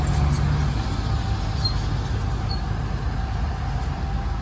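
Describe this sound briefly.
Heavy diesel earthmoving machinery running at work, a steady low engine sound.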